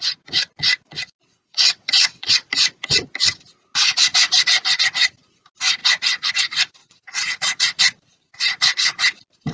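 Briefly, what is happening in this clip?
Abrasive paper on a sanding block rubbed in rapid short strokes over the edge of a laminated balsa wheel, shaping the tyre's rounded profile.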